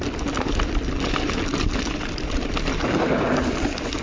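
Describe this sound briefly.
Mountain bike descending rough, dry dirt singletrack: tyres crunching over loose ground and the bike rattling and clicking over bumps, with wind rumbling on the camera microphone.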